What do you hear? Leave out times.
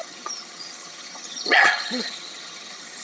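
Puppy barking in short yaps.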